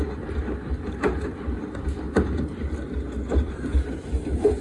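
AEG Lavamat front-loading washing machine in its wash cycle, the drum turning with sudsy water sloshing. A soft swish comes about every second over a low steady rumble.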